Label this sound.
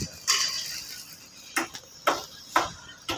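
hammer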